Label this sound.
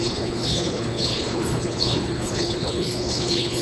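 bird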